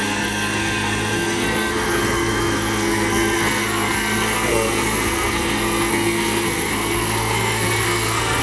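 Loaded truck's engine running steadily under heavy strain on a muddy uphill, short of pulling power.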